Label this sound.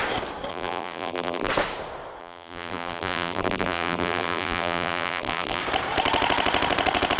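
gun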